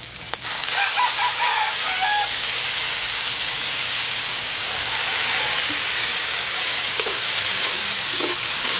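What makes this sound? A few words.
frying food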